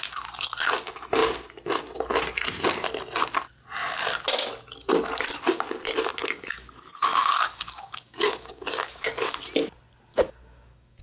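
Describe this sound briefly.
Crisp crunching and chewing as an edible hairbrush-shaped purple dessert is bitten into and eaten, in clusters of sharp crackles with short pauses between them.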